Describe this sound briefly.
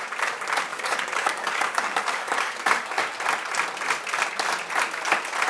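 A roomful of people applauding steadily.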